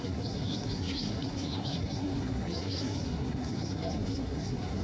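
Small birds chirping: many short, quick, arched chirps in loose clusters, over a steady low rumble.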